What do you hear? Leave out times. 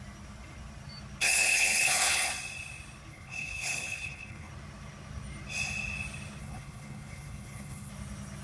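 Budd RDC's Detroit Diesel engine running warm under load as the car rolls slowly, a steady low drone.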